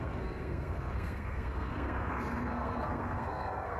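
Wind rustling through the leaves of a snowball bush (Viburnum opulus 'Roseum'): a soft, even hiss that swells about halfway through, over a low rumble.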